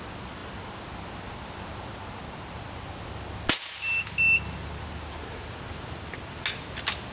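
.22 calibre air rifle firing a single shot about three and a half seconds in, a sharp crack that stands out over a steady high-pitched background tone. Two short high beeps follow right after, then two light clicks about three seconds later.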